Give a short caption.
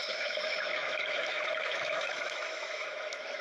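Scuba breathing heard underwater through a regulator.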